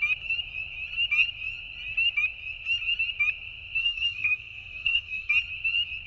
Roadside recording of spring peepers in ditch beside the road. Night recording less than 1hr after sunset. At 00:42 sec coyotes can be heard in the distance. No post processing.
ON, Canada, 25 April 2019